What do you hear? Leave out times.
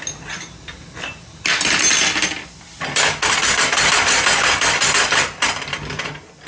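Steel running-tool parts being turned and worked by hand in a pipe vise.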